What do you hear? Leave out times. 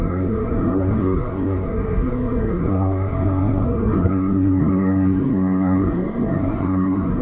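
Yamaha Enduro 40 hp two-stroke outboard running a small boat at speed.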